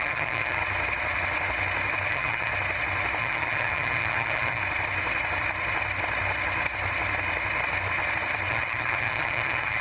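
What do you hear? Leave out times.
1450 hp supercharged alcohol engine of a flatbottom drag boat running steadily under way. Its note is largely covered by a steady, wind-like whine, which the owner puts down to the gear drive or blower.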